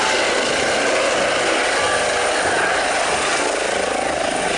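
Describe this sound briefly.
Eurocopter EC135 air ambulance helicopter hovering low, its turbine engines and rotors running with a steady, loud rush and a high whine.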